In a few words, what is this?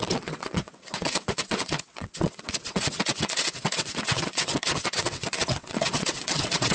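hand tools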